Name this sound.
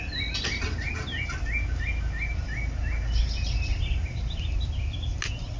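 bird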